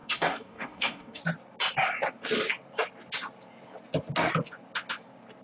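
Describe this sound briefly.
Close-miked eating noises: irregular short wet smacking and chewing sounds from the mouth, with a few longer breathy sounds.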